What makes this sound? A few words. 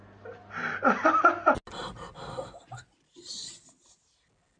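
human voice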